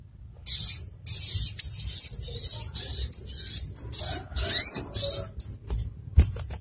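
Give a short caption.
Olive-backed sunbird (sogon ontong) singing.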